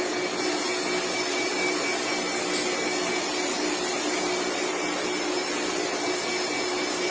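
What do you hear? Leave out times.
A steady mechanical whir, like a motor or fan running, with a faint steady whine in it.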